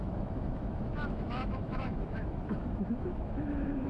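Steady low wind rush and road rumble of a motorcycle at expressway speed, heard on the bike's own microphone, with a voice talking briefly over it partway through.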